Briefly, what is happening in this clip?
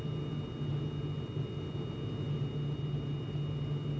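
Cabin noise of an ATR twin-turboprop airliner on final approach: a steady drone from the engines and propellers, with two constant high-pitched whines above it.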